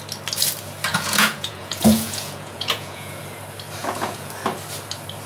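Scattered light clinks and knocks of kitchen utensils against a nonstick kadhai while oil goes into it, the loudest two about one and two seconds in, over a faint steady hum.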